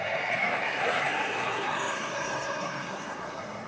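A vehicle passing by. Its noise swells, then fades over a few seconds, with a faint whine that slowly falls in pitch as it goes.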